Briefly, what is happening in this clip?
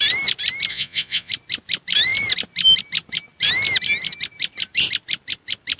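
Bird-lure recording of small songbirds calling in agitation: prenjak lumut calls mixed with mangrove whistler (kancilan bakau) and sunbird (sogon) calls. A fast, unbroken run of sharp high chirps.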